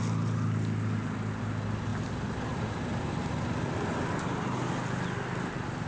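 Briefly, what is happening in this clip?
Concrete mixer truck's diesel engine running with a steady low hum.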